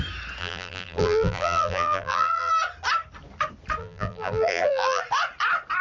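Hearty laughter from the two show hosts, in rapid repeated bursts, some of them high-pitched.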